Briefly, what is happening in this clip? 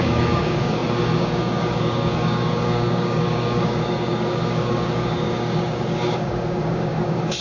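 TIG welding arc buzzing steadily from a Miller Syncrowave 250 as cast iron is welded with stainless filler rod.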